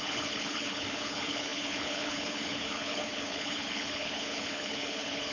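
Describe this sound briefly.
Menzi Muck 535X walking excavator running steadily, its engine and hydraulics giving a constant drone with a steady hum.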